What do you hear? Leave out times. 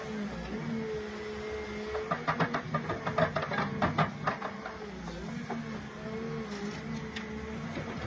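Excavator carrying a Groeneveldt stump shear, its engine running with a wavering whine that rises and falls as the shear works.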